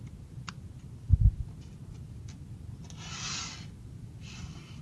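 Workbench handling noise while sorting small machine screws: a few light ticks of screws and parts, a dull bump about one and a half seconds in, then two short rubbing hisses as the screws are slid across the paper-covered bench.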